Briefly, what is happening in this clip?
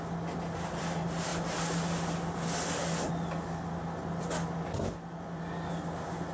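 Cardboard boxes rubbing and scraping as a long cardboard rifle box is slid out of its shipping carton.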